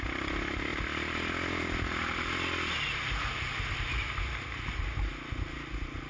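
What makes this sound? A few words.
ATV engine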